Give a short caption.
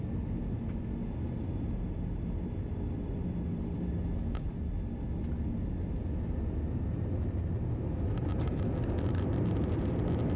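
Cabin noise of an Airbus A321-211 rolling on the ground after landing: a steady, dense rumble from its CFM56 engines and the airframe.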